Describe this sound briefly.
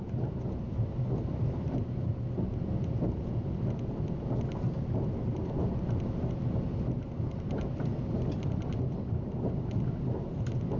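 Steady low rumble of a fast passenger train running on the rails, heard from inside the carriage, with scattered light clicks and rattles over it.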